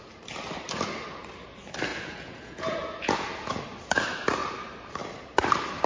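Pickleball paddles hitting a plastic ball back and forth in a rally: sharp pops about once a second, each with a short echo.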